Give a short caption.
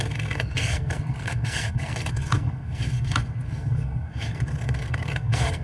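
Scissors snipping through paper.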